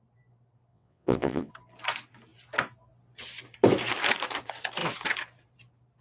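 Comic books and their packaging being handled: paper and plastic rustling and crinkling in several short bursts, with a sharp start a little over a second in and the loudest stretch about four seconds in.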